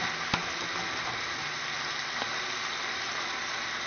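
Ground Italian sausage sizzling steadily in a skillet, with a sharp knock of the wooden spoon against the pan about half a second in.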